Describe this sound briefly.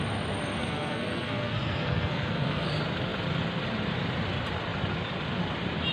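Street traffic.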